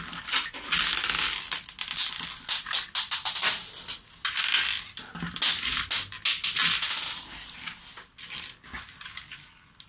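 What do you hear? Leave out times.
Slime packed with sequins and beads squeezed and stretched by hand.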